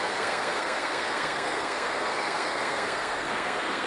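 Steady rushing noise of flash-flood water flowing.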